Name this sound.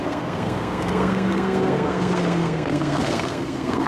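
SUV engine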